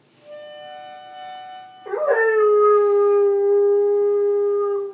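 A harmonica plays two held notes, the second a step higher. About two seconds in, a beagle breaks into one long, much louder howl that scoops up at the start, then holds a steady pitch until it stops near the end.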